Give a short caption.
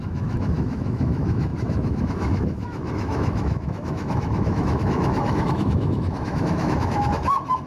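Steam traction engine driving along near flat out, its exhaust beating fast and evenly.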